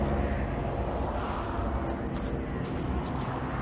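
Steady road-traffic noise, with a vehicle swelling past about a second in.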